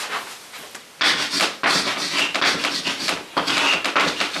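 Chalk writing on a blackboard: a quick run of scratches and taps, starting about a second in.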